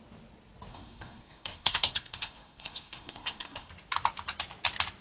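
A computer keyboard being typed on in quick runs of clicking keystrokes, entering a password to sign in.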